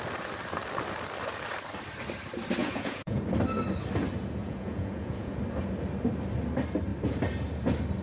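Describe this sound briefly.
Train running noise from the open door of a moving passenger coach: wheels rumbling and clattering over rail joints and points.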